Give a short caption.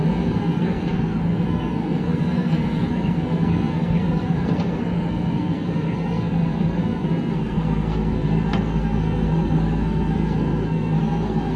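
Diesel engine of a JCB 3DX backhoe loader running steadily as it loads soil into a tractor trolley, with a few faint knocks.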